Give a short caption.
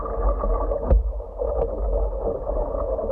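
Water rushing and lapping along the hull of a rowing eight, with a low wind rumble on the camera and a few light knocks.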